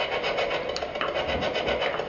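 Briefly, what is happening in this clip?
Spirit box sweeping through radio stations: a steady rasping static with a few faint ticks.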